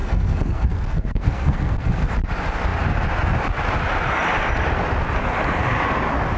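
Wind buffeting the microphone of a bike-mounted camera while riding, a heavy steady rumble. A broader hiss swells from about halfway through and eases near the end.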